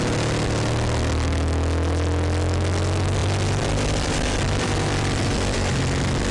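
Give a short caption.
Motorcycle engine at racing speed, its pitch climbing under acceleration and falling off between throttle openings.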